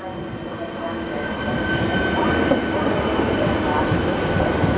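ČD InterPanter (class 660) electric multiple unit running past, its wheels rumbling on the rails under a steady high whine, growing louder as the cars go by.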